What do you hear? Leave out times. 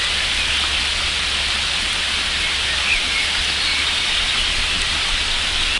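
Steady hiss of rain on an outdoor nest-camera microphone.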